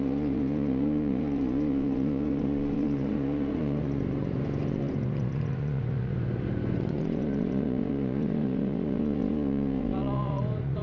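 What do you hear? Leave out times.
Bored-up Yamaha X-Ride scooter's single-cylinder engine breathing through a Tekamoto TriOval aftermarket silencer, heard from the saddle while riding. The engine note climbs and falls several times as the throttle is opened and eased off.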